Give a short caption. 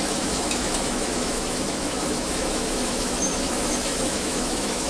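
Malai chicken kebabs deep-frying in hot oil in a kadhai: a steady sizzle, with a few sharp clicks.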